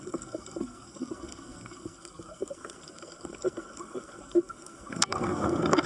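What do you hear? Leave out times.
Scuba regulator breathing heard underwater.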